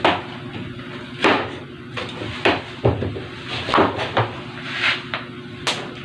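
Kitchen knife chopping through banana heart onto a wooden cutting board: sharp knocks at uneven intervals, about one a second.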